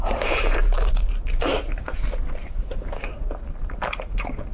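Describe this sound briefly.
Close-miked eating sounds: a person biting into and chewing crispy fried food. Many quick, irregular crunches and crackles, with a few longer wet mouth sounds.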